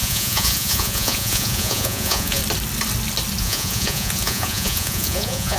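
Minced garlic sizzling in hot oil and garlic fat in a metal wok. A metal spatula stirs and scrapes against the wok in quick, irregular clicks over the steady hiss.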